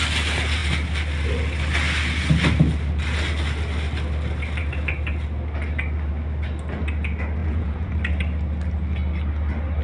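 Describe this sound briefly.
Puppies chewing and tearing at raw meat in a steel dish, with wet smacking and the dish knocking and rattling now and then, over a steady low hum.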